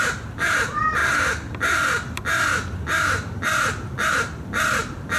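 Crow cawing over and over, harsh calls at an even rhythm of about two a second.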